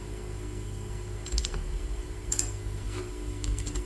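Computer keyboard being typed on in a few short runs of key clicks, the first about one and a half seconds in, over a faint steady hum.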